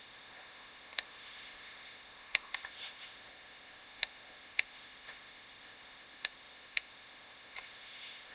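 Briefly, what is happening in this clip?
Computer mouse buttons clicking: scattered single clicks and quick double-clicks, about fifteen in all, over a near-silent room.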